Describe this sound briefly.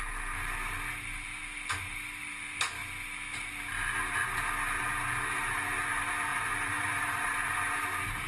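Circular sawmill running: a large circular saw blade and toothed feed rollers turning with a steady, loud machine noise as timber passes through.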